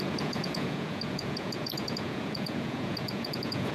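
Light, quick clicks of a computer mouse button, irregular and several a second, over faint room hiss.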